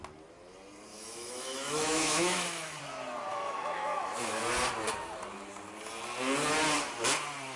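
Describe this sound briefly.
Motocross bike engines revving up and dropping away again and again as freestyle riders launch off a ramp and fly through the air.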